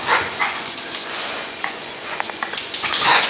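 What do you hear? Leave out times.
Two small dogs, a Havanese and a westiepoo, playing over a plush toy.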